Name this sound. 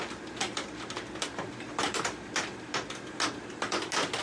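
rain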